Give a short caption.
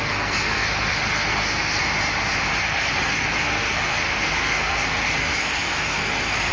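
Large log band sawmill running: a steady, loud, even machine noise with a low hum underneath.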